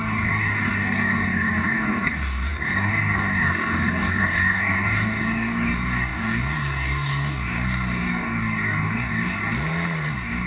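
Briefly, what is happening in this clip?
Yamaha Ténéré motorcycle engine heard from on the bike while riding an off-road gravel track, the pitch rising and falling with the throttle over a wash of wind and road noise.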